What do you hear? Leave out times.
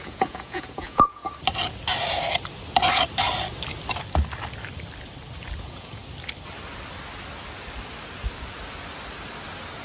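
Cooking clatter: a metal pot knocks and scrapes against a frying pan as cooked penne is tipped onto shrimp.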